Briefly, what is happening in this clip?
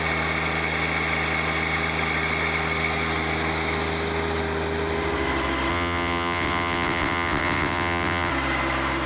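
Small compact tractor's engine running steadily.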